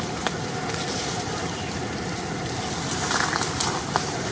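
Steady outdoor background noise with scattered light clicks and rustles of leaves and twigs as macaques climb through tree branches, with a brief louder rustle about three seconds in.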